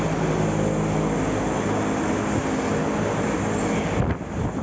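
Milking-parlour machinery running with a loud, steady mechanical drone made of several held tones. About four seconds in the drone drops sharply, leaving a few short knocks.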